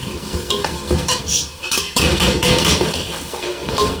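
A metal spoon clinking and scraping against an aluminium pot as chopped tomatoes are tipped in and stirred into frying onions: a quick run of sharp clinks and knocks, thickest in the middle.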